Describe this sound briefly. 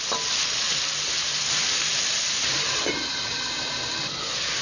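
Diced carrots, onion and chili sizzling in hot oil in a wok while a wooden spatula stirs them, with frequent clicks and scrapes of the spatula against the pan.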